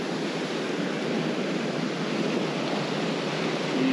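Surf breaking and washing up the sand, a steady rush, with wind buffeting the microphone.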